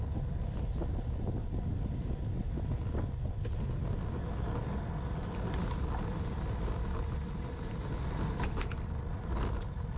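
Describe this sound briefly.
Wind buffeting the microphone of a camera riding on a bicycle, a steady low rumble, mixed with tyre noise and frequent rattling clicks from the bike over rough concrete and dirt paths.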